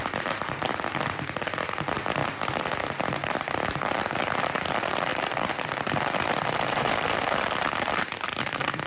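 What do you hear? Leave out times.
A string of firecrackers going off in a rapid, unbroken crackle of pops.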